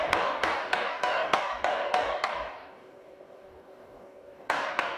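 A chocolate mould full of melted tempered chocolate knocked repeatedly against the work bench, about three sharp taps a second, to bring trapped air bubbles out of the chocolate. The tapping stops for about two seconds, then another quick run of taps near the end.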